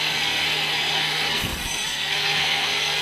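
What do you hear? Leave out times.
Table saw running steadily while a strip of wood is fed across it on a crosscut sled.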